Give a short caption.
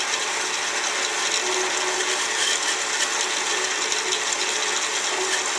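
Electric drill running steadily as it bores rivet holes through a soft, unhardened quarter-inch steel knife blank.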